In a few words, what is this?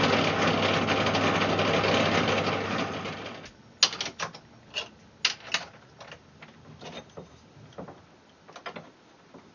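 drill press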